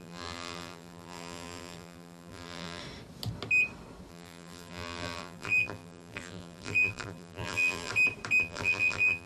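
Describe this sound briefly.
Control-panel button beeps from a Sharp ES-GE7B top-loading washing machine as its settings are keyed in, each short high beep with the click of the button.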